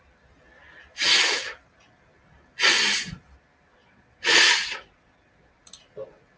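A voice making a drawn-out, voiceless 'fff' three times, each about half a second long and about a second and a half apart: the English 'f' sound said on its own as a pronunciation model.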